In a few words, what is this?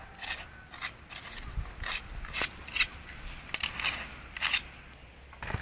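woven mat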